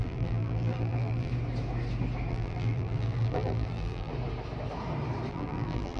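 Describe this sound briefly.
BTS Skytrain elevated metro train running, heard from inside the car: a steady low hum with running noise over it and a few short knocks.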